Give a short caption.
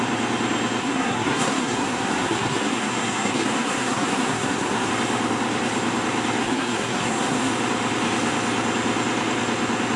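Steady drone of a fire engine's motor and pump running while it supplies charged hose lines.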